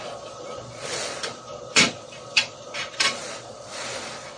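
A few light metallic clinks and faint scraping as steel penny washers, a bolt and a flat steel bar are handled and set down on a steel plate, the sharpest clink about two seconds in.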